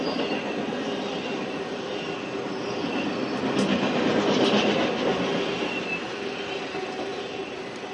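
Norfolk Southern intermodal freight train's trailer-carrying flatcars rolling past, heard from inside a car: a steady rumble of wheels on rail with short high wheel squeals now and then. It grows loudest about four to five seconds in, where a couple of sharper clacks stand out.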